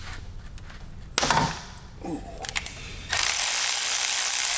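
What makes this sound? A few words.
power tool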